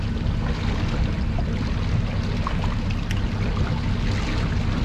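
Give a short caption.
A boat's engine running at slow trolling speed, a steady low drone, under the rush of the wake and water along the hull, with wind on the microphone.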